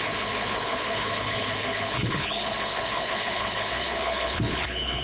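Cordless drill-driver running with a steady high whine as it drives a screw into MDF board. Two sharp knocks, about two seconds in and near the end, and the motor's pitch dips briefly after each.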